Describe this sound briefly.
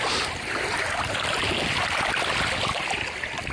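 Wind and small lake waves lapping at the shore: a steady rushing noise.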